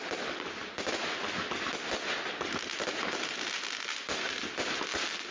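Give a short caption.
Aerial fireworks going off in a dense, continuous barrage of rapid cracks and bangs, many bursts overlapping with hardly a pause.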